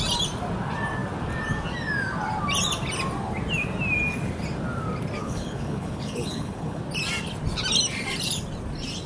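Birds calling: several short, harsh high-pitched squawks in clusters, mixed with a few clear whistled notes that fall in pitch.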